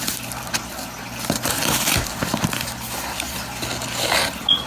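Hands handling a cardboard shipping box whose packing tape has just been slit: scattered short clicks and scrapes, with a sharper knock about two seconds in.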